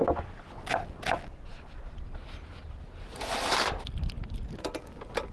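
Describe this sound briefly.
Handling and rubbing of wood and tools: scattered scraping and small clicks.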